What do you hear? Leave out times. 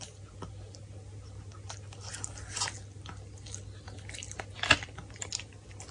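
Shih Tzu chewing food taken from a hand: irregular small clicks and crunches of its jaws.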